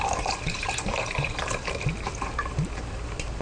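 Berliner Weisse wheat beer being poured from a bottle into a glass goblet over syrup, faintly splashing and fizzing as the head of foam builds.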